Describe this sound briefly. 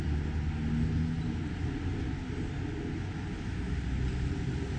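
City street traffic: a steady low rumble of cars driving past.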